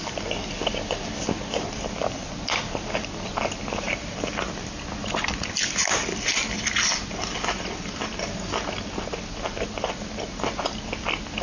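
Close-miked eating: soft chewing with small wet mouth clicks throughout. About halfway through comes a cluster of crisp, loud crunching bites into a stalk of fresh green onion.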